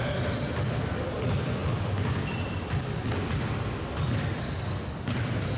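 Basketball bouncing on a gym floor, with players' voices in the background.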